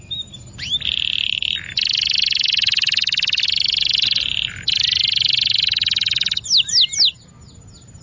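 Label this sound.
canary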